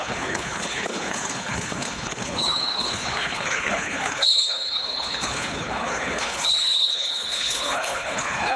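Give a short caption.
A basketball being dribbled on a hardwood gym floor, with voices of players and onlookers.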